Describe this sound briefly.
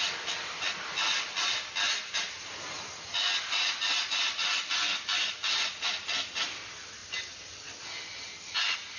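Flux-cored arc welding.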